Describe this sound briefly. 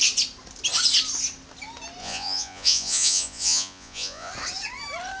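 A troop of macaques calling while they feed: many short coos that rise and fall in pitch, overlapping one another.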